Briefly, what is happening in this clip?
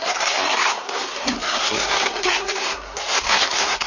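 Fingers rubbing and pressing on a thin clear plastic blister tray, the plastic scraping and crinkling in a run of short rustles.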